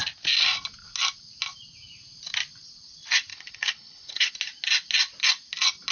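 A run of about a dozen irregular sharp cracks and snaps from plant stalks being cut with a blade, coming faster in the second half. Insects trill steadily underneath.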